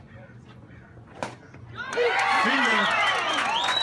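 A single sharp crack as a pitched baseball reaches home plate, then, from about halfway through, spectators yelling and cheering loudly over one another.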